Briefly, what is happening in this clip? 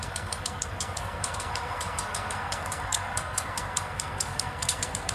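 EMD GP40 diesel locomotive with its 16-cylinder turbocharged engine running at low power, the train rolling slowly closer and growing louder.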